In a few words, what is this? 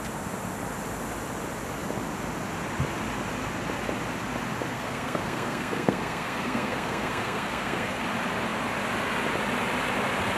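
firework fountain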